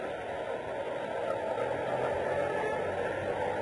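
Steady background hiss of an old lecture recording, with no distinct sound; a faint low hum comes in about halfway.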